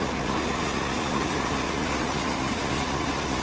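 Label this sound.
electric motor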